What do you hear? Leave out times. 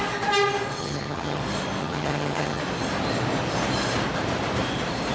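An R142 subway train running through a station without stopping.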